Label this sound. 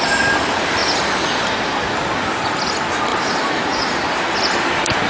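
ambient noise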